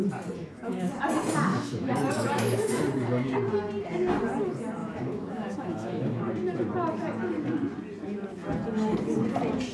Hotel Restaurant, Aldeburgh, UK
Voices and random ambient sounds in a nice hotel restaurant during a busy lunchtime. Rather muffled sound due to my recorder and rucksack being laid on the floor by the window which seems to have emphasised the low frequencies. I applied a little low cut to help but not very successfully.
MixPre 6 II and two Sennheiser MKH 8020s